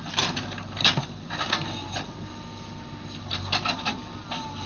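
JCB 3DX backhoe loader's diesel engine running steadily while the backhoe digs mud, with several sharp knocks and clanks from the bucket and arm.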